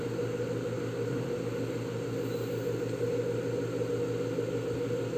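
A steady low hum from a small motor running, over a faint hiss, with no change in pitch or level.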